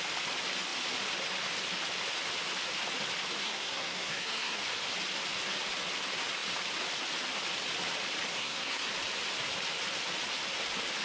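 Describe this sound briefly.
Waterfall water falling and splashing in a steady, unbroken rush.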